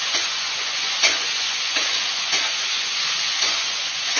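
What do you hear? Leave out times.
Chopped onions and tomatoes sizzling in oil in a kadhai, with a steel spatula stirring and scraping against the pan, giving irregular sharp clinks over a steady sizzle.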